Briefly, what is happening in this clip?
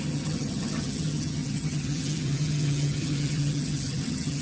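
Burger patties sizzling on a flat-top griddle over a steady low hum, with a few light clicks scattered throughout.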